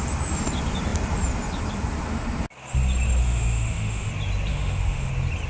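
Outdoor ambience: a steady low rumble of road traffic, with faint high chirps over it. The sound breaks off sharply for a moment about two seconds in and again near the end, then the rumble returns.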